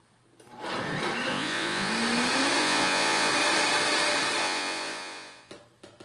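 Vitamix blender motor spinning up with a rising whine about half a second in, running steadily for about four seconds as it blends a milkshake of almond milk, blueberries, mint and ice cream, then winding down. A few short knocks come just before it starts and just after it stops.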